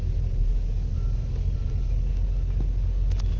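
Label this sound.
vehicle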